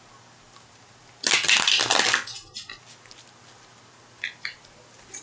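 Tarot cards being shuffled: a quick riffle of rapid card clicks lasting about a second, followed a couple of seconds later by two faint taps as cards are handled.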